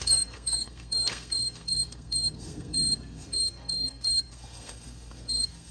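Self-checkout terminal beeping: a quick run of about ten short, high, same-pitched beeps, then one more near the end.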